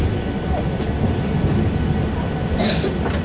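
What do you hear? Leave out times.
Hiroshima Electric Railway streetcar running on street track, heard from inside the driver's cab: a steady low rumble of wheels and motor.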